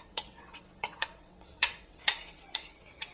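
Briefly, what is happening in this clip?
A metal spoon scraping coconut paste out of a bowl into a steel saucepan, making a dozen or so sharp, irregular clicks and taps against the bowl and pan rim.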